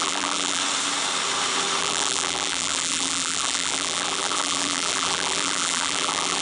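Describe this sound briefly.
A metalworking power tool running steadily on the steel of a dump truck bed: a continuous hissing noise with a low hum under it.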